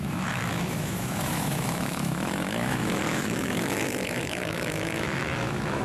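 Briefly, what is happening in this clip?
Several racing quad bikes' engines revving hard on a motocross track, layered into one continuous loud drone. The pitch keeps rising and falling as riders open and close the throttle.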